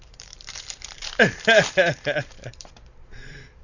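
Foil wrapper of a trading-card pack crinkling and tearing as it is ripped open by hand, with a man's voice breaking in loudly over the middle in a few short falling sounds.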